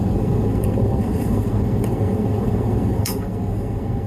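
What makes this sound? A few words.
pliers and wire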